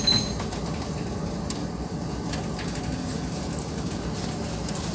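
Handysize bulk carrier underway at sea: a steady low rumble with a few faint clicks scattered through it.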